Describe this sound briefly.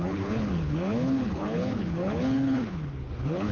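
Polaris Khaos Slash 9R snowmobile's two-stroke twin engine revving up and down over and over as the throttle is worked.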